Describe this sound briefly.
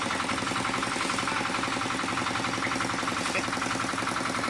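Small engine of a portable drum concrete mixer running steadily at an even pulse.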